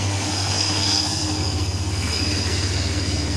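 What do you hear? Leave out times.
Heavy diesel trucks climbing a steep hill under load, their engines running low and steady, with horns tooting now and then.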